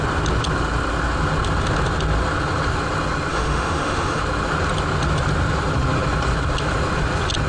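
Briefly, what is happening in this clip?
Bajaj Discover motorcycle's single-cylinder engine running steadily at road speed, mixed with wind and road noise on a helmet-mounted microphone, with a few light clicks.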